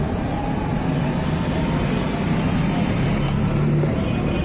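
Steady street traffic noise, with a motor vehicle's engine running close by and growing a little louder about three and a half seconds in. Two light clicks near the end.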